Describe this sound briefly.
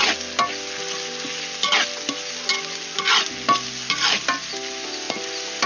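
Food sizzling in hot oil in a frying pan while being stirred, with frequent sharp clicks and scrapes of the utensil against the pan.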